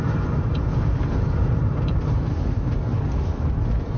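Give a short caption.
Car driving, heard from inside the cabin: a steady low rumble of engine and road noise.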